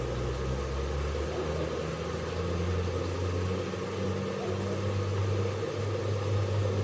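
Diesel pickup engine idling close by, a low rumble whose pitch drifts up and down a little, over the steady hum of the gasifier stove's small blower fan.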